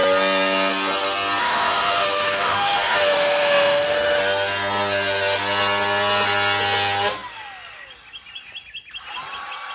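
Small cordless power tool running steadily as it trims the overhanging edge of sheet-metal panels. About seven seconds in it stops, its whine falling as the motor winds down.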